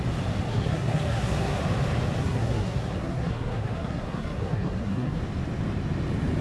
Oileán Chléire, Cape Clear Island, beach on north side. - Sizeable swell and wind with the odd bird passing
Recorded with Zoom H4 and Rycote windshield. There was a sizeable swell pounding the rocks in the distance and the closer lapping of the waves in the sheltered bay nearby.
Knockanamorough, Co. Cork, Ireland